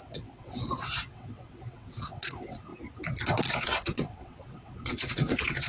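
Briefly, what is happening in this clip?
Computer keyboard typing in quick bursts of keystrokes, about half a dozen short runs separated by brief pauses.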